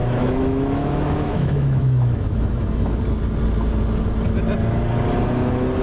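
Mazdaspeed 3's turbocharged 2.3-litre four-cylinder, fitted with an XS Power turbo manifold, heard from inside the cabin under way. The engine note climbs, falls about one and a half seconds in, holds, then climbs again near the end.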